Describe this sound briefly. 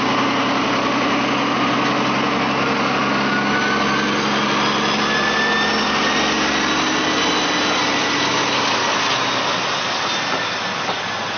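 Class 52 'Western' diesel-hydraulic locomotive D1015.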